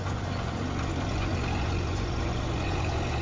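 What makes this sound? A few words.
bulldozer engine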